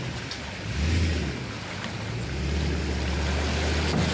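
Boat outboard motor running at idle, a steady low hum that swells slightly a couple of times, with a single knock about four seconds in.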